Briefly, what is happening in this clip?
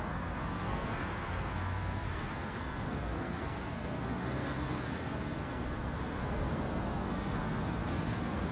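Road traffic going round a roundabout: cars driving past in a steady mix of engine and tyre noise.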